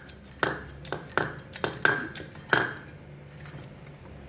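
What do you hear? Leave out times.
Hydraulic pump being worked stroke by stroke to take up the slack in a hydraulic balancer puller's cylinder, each stroke giving a sharp metallic clink.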